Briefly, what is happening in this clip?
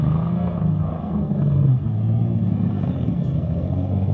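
Off-road 4x4 competition vehicle's engine revving up and down as it works through a muddy course.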